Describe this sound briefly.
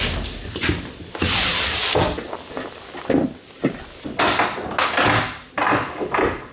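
Doors of a toy-hauler trailer being opened and handled: a run of separate knocks, clacks and rattles through the whole stretch.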